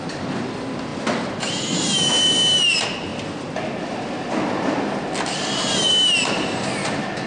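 Cordless power screwdriver driving fasteners twice, each run a high whir that rises, holds and drops in pitch as the screw seats, over steady assembly-hall noise.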